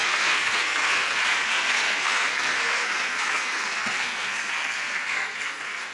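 Audience applauding steadily, tapering off toward the end.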